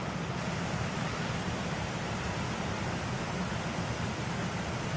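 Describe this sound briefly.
Steady rushing noise throughout.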